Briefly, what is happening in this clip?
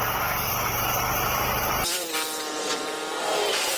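Angle grinder with a cutting disc cutting through steel on an excavator arm: the motor runs steadily.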